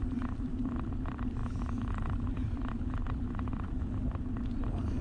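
Wind buffeting the microphone of a camera on a moving bicycle, a loud, steady rumble with road noise and a steady low hum underneath.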